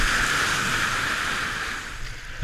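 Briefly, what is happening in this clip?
Rushing whitewater of the flood-swollen Shenandoah River heard from inside a kayak, with paddle strokes and water sloshing against the hull.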